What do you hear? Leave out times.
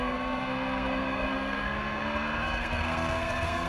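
Racing motorcycle engine heard from on board at high revs through a lap section.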